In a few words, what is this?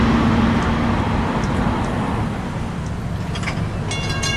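crossing bell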